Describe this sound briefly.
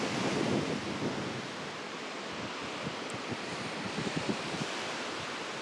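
Black Sea surf washing onto a sandy beach, a steady rush of small breaking waves, with wind on the microphone.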